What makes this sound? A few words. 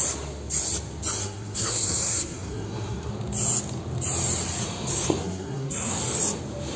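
marker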